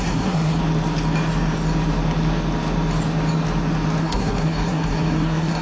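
Brown sugar crumbled between fingers and sprinkled from a small glass bowl onto a soft bread-pudding mixture, giving faint scattered ticks and light scratching over a steady low hum.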